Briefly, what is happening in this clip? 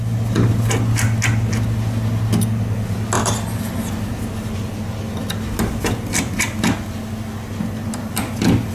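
Precision Phillips screwdriver clicking and tapping on the tiny Wi-Fi antenna screws and metal frame inside an open iPhone 6 as the screws are undone. The light clicks come in scattered clusters over a steady low hum.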